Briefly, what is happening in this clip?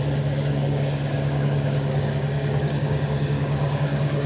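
Diesel engine of a river tugboat towing a train of cargo barges, running steadily with an even low pulsing.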